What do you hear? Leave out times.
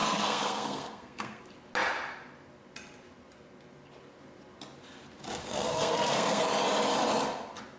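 Hand router plane shaving wood from the bottom of a dado across a board.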